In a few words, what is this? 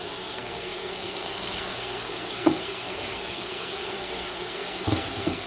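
frying food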